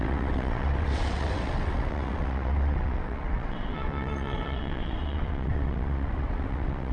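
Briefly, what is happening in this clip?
City road traffic heard from a moving bicycle: a steady dense rumble of passing cars and buses.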